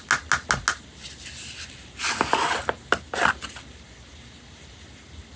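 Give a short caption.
Screw lid of a plastic gel top-coat jar being twisted open: a quick run of five sharp clicks.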